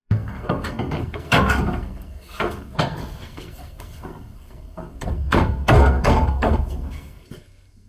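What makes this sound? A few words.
angle grinder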